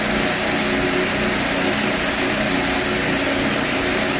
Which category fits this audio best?
Soundscapes > Indoors